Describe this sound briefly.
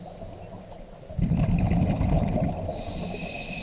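Scuba diver breathing through a regulator underwater: each exhaled breath comes out as a rumbling gush of bubbles.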